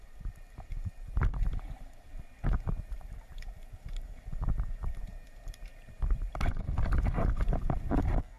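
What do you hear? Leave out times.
Underwater sound picked up by a diver's camera in its housing while spearfishing: irregular low rumbles of water moving around the housing, with sharp clicks and knocks scattered through.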